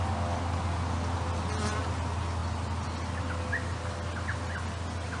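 A flying insect buzzing steadily over a low background rumble. A few faint, short bird chirps come in the second half.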